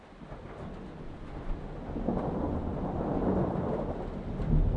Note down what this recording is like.
Thunderstorm in Moscow, recorded from the windowsill of a flat at the 8th floor